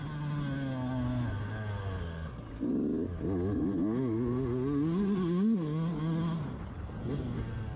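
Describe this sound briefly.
Yamaha YZ125's single-cylinder two-stroke dirt-bike engine being ridden hard, its pitch climbing and falling over and over as the throttle is opened and closed.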